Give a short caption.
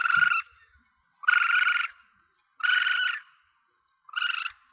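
Young Asian palm civet calling.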